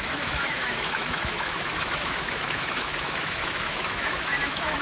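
Shallow creek trickling and gurgling over rocks, a steady rush of running water.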